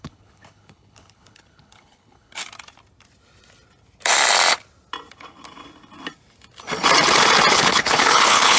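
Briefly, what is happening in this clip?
Reciprocating saw cutting an old steel pipe to length: a brief blip of the motor.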